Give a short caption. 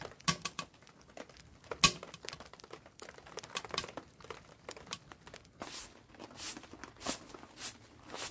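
Wood fire crackling in a small steel wood stove with sparse, sharp pops.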